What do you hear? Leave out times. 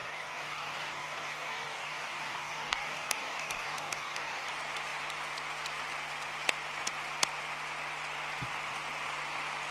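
Audience applauding steadily.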